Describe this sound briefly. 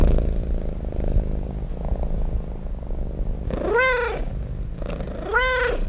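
A domestic cat purring steadily.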